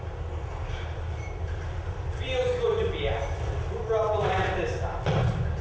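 A brief lull in stage dialogue with a low room hum, then actors' voices resuming from about halfway through, carrying in a hall, with a short thump shortly before the end.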